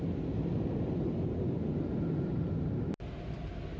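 Car wash air dryer blowers running, a loud, steady, low rush heard from inside the truck's cab. It breaks off for an instant about three seconds in and then carries on a little quieter.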